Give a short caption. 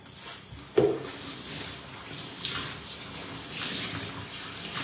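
Water running from a kitchen sink tap in a steady stream.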